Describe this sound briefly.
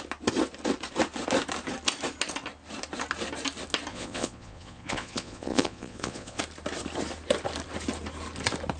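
Cardboard shipping box being cut and torn open.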